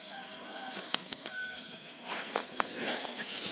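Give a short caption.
Rural morning ambience.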